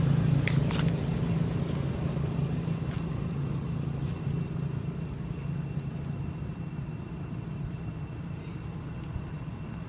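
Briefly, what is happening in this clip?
A steady low motor hum, like an engine running nearby.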